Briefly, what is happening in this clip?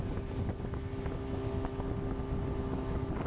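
Mercury outboard motor running steadily at speed, driving a rigid inflatable boat across the sea, with heavy wind buffeting the microphone and the hull knocking on the water.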